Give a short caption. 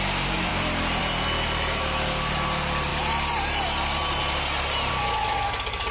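New Holland 3630 tractor's three-cylinder diesel engine labouring under heavy load as it hauls a loaded trolley, pouring black smoke.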